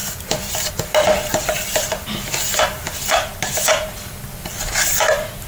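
Steel spoon scraping and tapping inside a plastic curd tub as the last of the thick curd is scraped out: a series of short, irregular scrapes and taps, faint overall.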